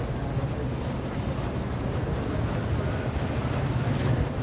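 Steady city road traffic noise, a low rumble, as a motorcycle rides past close by.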